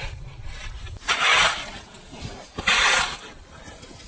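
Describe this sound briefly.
A small hand shovel digging into deep snow and tossing it aside: a few light scrapes.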